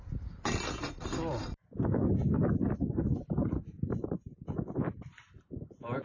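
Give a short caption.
Metal snips cutting sheet-metal roof flashing: a few sharp metallic snips and clinks.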